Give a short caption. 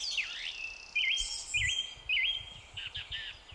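Songbirds singing: a mix of rapid trills and short chirps, over a faint steady background of outdoor noise.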